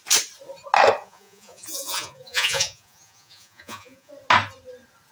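Steel kitchenware being handled on a counter: a steel plate and a mixer-grinder jar are moved and set down. It comes as a string of short knocks and scrapes, the loudest about half a second in.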